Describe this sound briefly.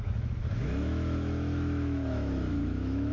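Royal Enfield Shotgun 650's parallel-twin engine idling.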